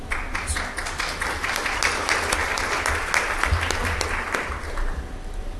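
Audience applauding, starting just after the beginning and dying away about five seconds in, with a few single claps standing out.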